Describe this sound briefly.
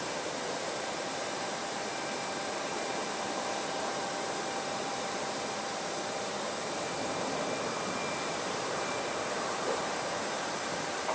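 Jet turbine noise at an airport apron.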